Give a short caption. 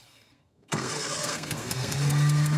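1954 Austin A30's 803 cc A-series four-cylinder engine, unstarted for 52 years, being started: it fires, runs down and dies away.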